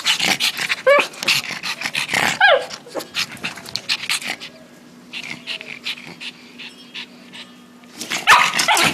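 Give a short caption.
Pug barking and growling in three bouts of short yapping calls that drop in pitch, worked up and getting fierce.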